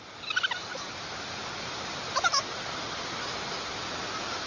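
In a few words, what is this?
waterfall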